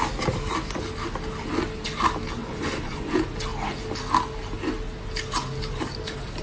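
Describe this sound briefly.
Frozen coloured ice being bitten and chewed: a dense, irregular run of crisp crunches and scraping crackles, many times over, loud and close.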